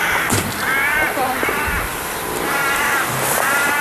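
Crows cawing at a distance: about four short, faint caws spread through a few seconds.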